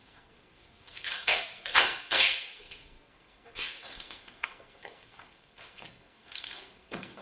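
Grey adhesive tape being pulled off its roll in a few short, loud rips, the loudest about two seconds in, followed by fainter single rips as strips are torn and stuck to paper.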